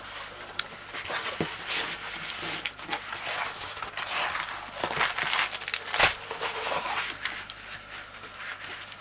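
Rustling and crinkling as a rolled diamond-painting canvas is handled and unrolled flat onto a table, with a few light knocks, the sharpest a little past the middle.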